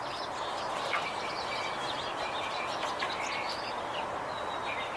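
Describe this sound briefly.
Background birdsong: scattered short chirps and twitters from several small birds over a steady outdoor hum.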